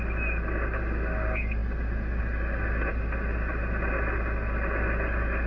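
Icom IC-756PRO HF transceiver's receiver audio on the 40-metre band in lower sideband: a steady hiss of band noise and static, carrying a few faint steady whistles, while the main tuning knob is turned off frequency and back.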